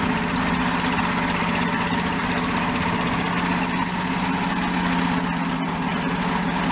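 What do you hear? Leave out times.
1964 Deutz D15 tractor's single-cylinder air-cooled diesel running steadily while pulling a plough, with a fast, even firing beat.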